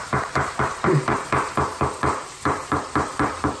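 A cleaver chopping hot-dog sausages into slices on a wooden cutting board, the blade knocking the board in a quick, even rhythm of about five chops a second.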